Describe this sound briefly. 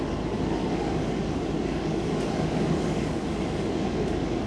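Stockholm metro C14 car running at speed, heard from inside the car: a steady rumble of wheels on rail.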